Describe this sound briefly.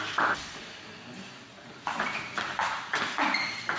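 Table tennis ball clicking back and forth off rubber paddles and the table in quick rallies.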